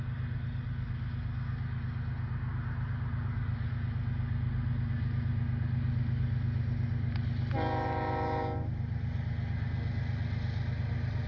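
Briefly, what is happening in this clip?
Union Pacific diesel freight locomotive sounding its multi-note air horn as it approaches.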